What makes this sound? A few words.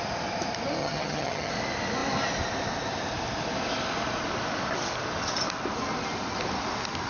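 bus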